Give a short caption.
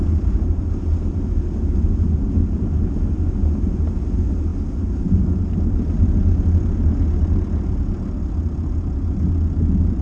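Dacia Duster driving steadily: a continuous low engine and road rumble with no sharp changes.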